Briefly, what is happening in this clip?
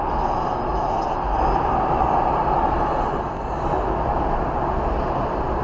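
Steady road noise inside a car's cabin at highway speed, about 70 mph: tyre and wind noise over a deep low rumble, unbroken throughout.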